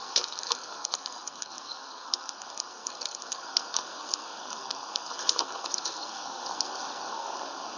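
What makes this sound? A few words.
bird pecking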